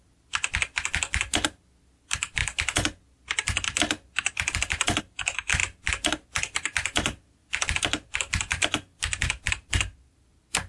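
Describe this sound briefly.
Typing on a Razer BlackWidow mechanical gaming keyboard.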